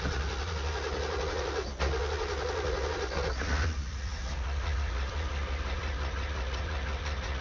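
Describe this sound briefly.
Ford 7.3 litre IDI V8 diesel engine running, heard from inside the truck's cab.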